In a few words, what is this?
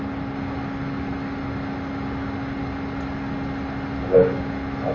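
hum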